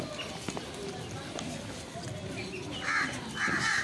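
Two short harsh bird calls, caw-like, about half a second apart near the end, over a few faint clicks.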